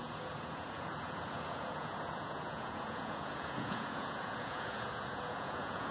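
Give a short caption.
Insects singing.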